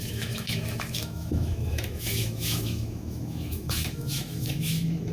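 Hands rubbing lotion into skin, heard as faint soft rubbing and handling noises, with a couple of light clicks in the first second and a half.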